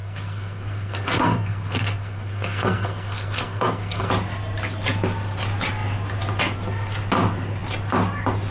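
Wheat-flour dough being kneaded by hand in a stainless steel bowl: irregular soft knocks and slaps as the fist presses the dough against the bowl, about a dozen over several seconds, the loudest about one and a half seconds in and again near the end.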